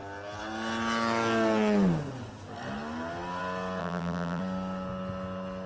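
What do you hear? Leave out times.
Engine of an Edge 540 aerobatic plane in display flight, a pitched engine note that swells to its loudest.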